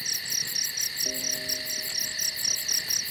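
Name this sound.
cricket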